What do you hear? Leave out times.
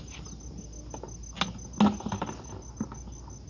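Insects chirping steadily in a high, even trill, with scattered sharp clicks and knocks.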